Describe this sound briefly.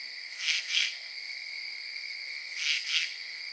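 Night-time insect chorus.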